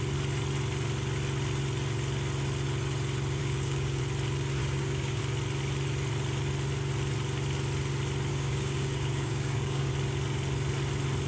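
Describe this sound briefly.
Supermarine Spitfire's Rolls-Royce Merlin V12 engine running steadily in flight, a constant drone under heavy wind rush.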